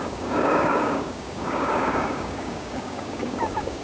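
A person breathing hard close to the microphone: two long, breathy exhalations in the first two and a half seconds, then quieter breathing.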